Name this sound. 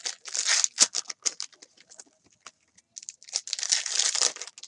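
foil wrapper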